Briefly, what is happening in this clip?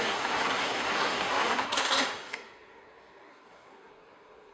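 Garudan computer-controlled industrial sewing machine running one programmed stitch cycle through a thick cushion.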